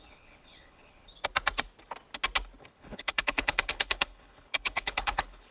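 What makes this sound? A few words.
hand tools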